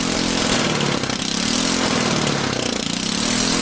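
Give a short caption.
Briggs & Stratton single-cylinder small engine running on a nitromethane fuel blend, with its ignition timing set well advanced.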